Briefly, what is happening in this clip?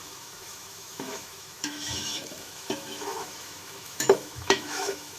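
Sliced onion frying in oil in a pot, a steady sizzle, while a spoon stirs it, clacking and scraping against the pot at irregular moments.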